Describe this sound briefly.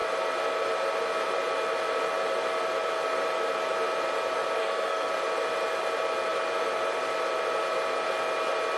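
Hair dryer running steadily: an even rush of air with a constant whine held on a few fixed pitches.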